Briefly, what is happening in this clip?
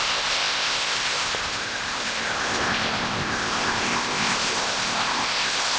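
Traffic on a wet city street in the rain.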